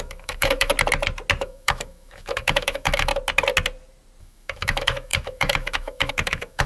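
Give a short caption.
Typing on a computer keyboard.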